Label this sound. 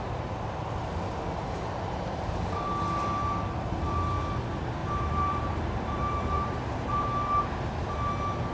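reversing alarm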